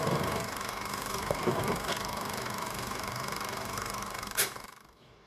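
Film projector running with a steady mechanical clatter. It stops with a sharp click about four seconds in and fades away.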